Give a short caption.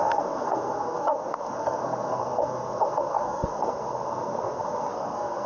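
Small ripples lapping and gurgling against a stand-up paddleboard close to the microphone, full of little irregular splashes.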